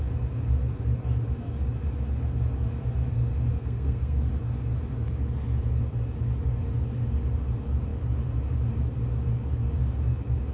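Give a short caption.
Pot of tomato stew boiling hard on a stove: a steady low rumble with a fine, irregular bubbling flicker.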